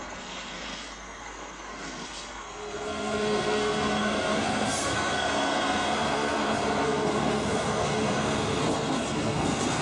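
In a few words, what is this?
freight train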